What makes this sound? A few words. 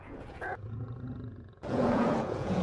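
dog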